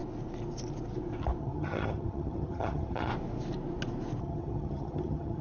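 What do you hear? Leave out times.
Baseball trading cards handled and flipped through by hand: faint slides and rustles of card stock with a few small clicks.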